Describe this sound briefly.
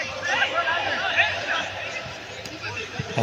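Footballers calling and shouting to each other across a training pitch, several voices at a distance.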